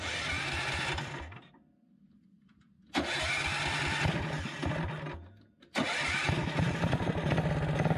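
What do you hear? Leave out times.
Home-made go-kart's small petrol engines being started: two short bursts of running that cut out.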